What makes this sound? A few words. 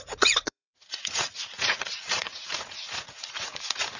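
banknotes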